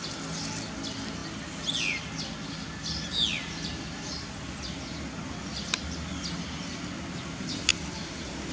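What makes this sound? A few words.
bird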